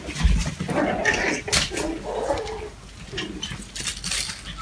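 Young puppies whimpering and yipping softly, mixed with clicks and rustles from the phone being handled; the sounds are busiest in the first half and fade toward the end.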